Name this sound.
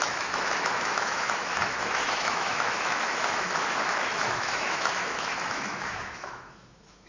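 audience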